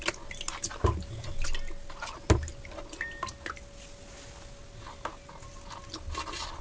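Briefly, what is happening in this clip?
A rusty steel spade head being handled in a plastic tub of soaking liquid: faint splashes and drips of water, with scattered knocks and scrapes of the blade and fingers on its wet surface.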